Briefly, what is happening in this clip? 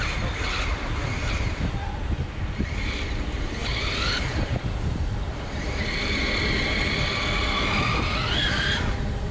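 Wind buffeting the microphone of a moving electric bike.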